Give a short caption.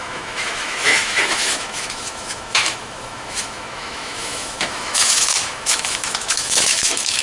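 Baseball trading cards being handled and slid against one another, with faint scattered clicks.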